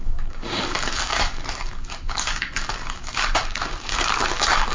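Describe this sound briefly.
Trading card pack wrappers being handled: a few light clicks and rustles.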